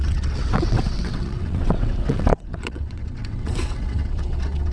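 Steady low rumble of a fishing boat's engine running, with wind on the microphone. The sound drops out abruptly a little past halfway and then carries on.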